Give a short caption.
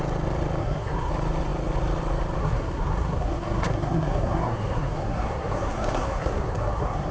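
1986 Honda XL 125's single-cylinder four-stroke engine running steadily while riding at road speed.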